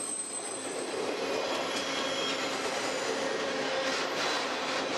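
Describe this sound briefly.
Autorack cars of a freight train rolling steadily past, steel wheels on rail making a continuous rumble and clatter.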